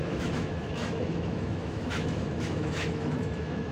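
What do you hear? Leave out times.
Inside a moving MAZ 105.065 articulated city bus: the engine running steadily under road noise.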